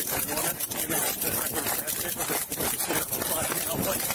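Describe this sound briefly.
Body-worn camera jostled during a foot chase: a continuous clatter of rubbing and jolts from running, over a steady hiss.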